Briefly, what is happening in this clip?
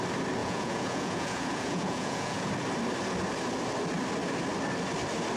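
CP passenger train running at speed on a winding track, heard from on board.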